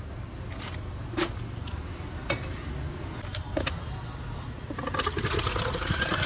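A few sharp clicks of thin plastic cups being handled, then, about four and a half seconds in, coconut water pouring from a freshly opened green coconut into a plastic cup, a steady splashing fill.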